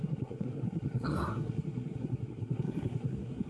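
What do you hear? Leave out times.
Motorcycle engine idling steadily at a stop.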